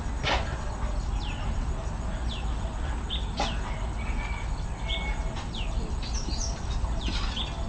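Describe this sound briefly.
Birds chirping in short, falling notes throughout.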